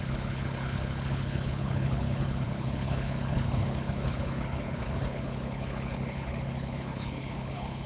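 A small engine running at a steady speed: a constant low hum that does not rise or fall.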